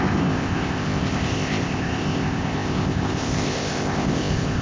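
Steady engine and road noise heard from inside a moving vehicle's cabin, gradually getting a little louder with a deeper rumble near the end.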